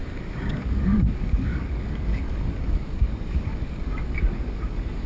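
Low rumble of wind on the camera microphone and mountain bike tyres rolling on asphalt, with faint scattered ticks from the bike. About a second in comes one short falling tone.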